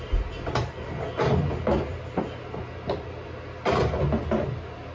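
Condiment bottles being set down and shifted on refrigerator door shelves: a run of separate plastic and glass knocks and clatters, the loudest about three and a half seconds in.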